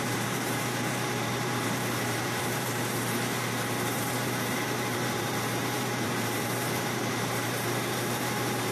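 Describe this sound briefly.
Electric polishing machine running steadily, its 8-inch hard felt wheel charged with diamond paste and a stone carving held against it: an even motor whir with a low hum and a few thin steady tones.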